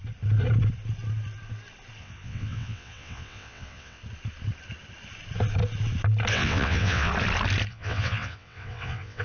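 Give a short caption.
Water rushing and splashing around an action camera riding down a pool water slide, with several sharp knocks along the way.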